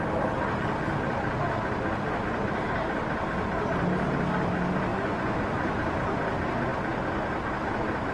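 Diesel engine of a stationary tour bus idling steadily, heard from just behind its rear engine compartment.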